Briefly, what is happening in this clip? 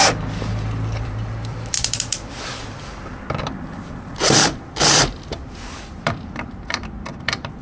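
Cordless drill-driver turning the small screws of a car's turn-signal lens in short trigger bursts, each whir rising and falling in pitch, in groups of two to five with pauses between.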